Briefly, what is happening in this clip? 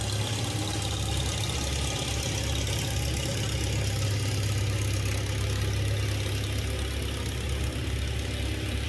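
Antique farm tractor engine running steadily with a strong low drone.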